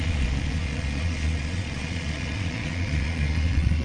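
Steady low rumble with an even high hiss, the background noise of an airport apron around a parked airliner. The hiss drops away near the end.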